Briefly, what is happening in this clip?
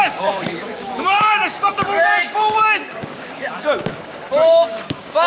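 A football being kicked in a quick passing drill.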